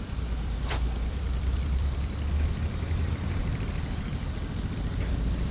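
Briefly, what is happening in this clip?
Steady outdoor background noise.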